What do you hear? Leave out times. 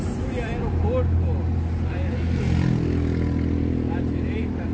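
Vehicle engine and road noise heard from inside the cab while driving on a highway.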